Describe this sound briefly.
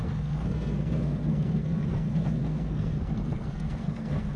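Boat's outboard motor running steadily at low trolling speed, a constant low hum.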